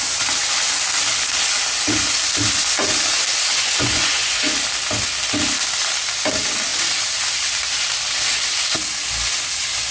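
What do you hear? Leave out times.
Lobster meat and tomalley frying in garlic oil in a nonstick pan, sizzling steadily while a wooden spatula stirs and knocks against the pan.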